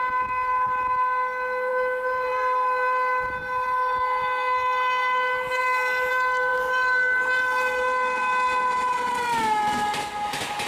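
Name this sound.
passenger train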